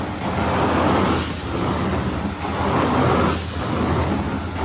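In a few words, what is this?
carpet cleaner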